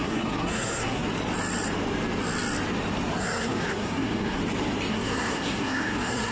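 A crow cawing over and over, short calls roughly once a second, over a steady low hum.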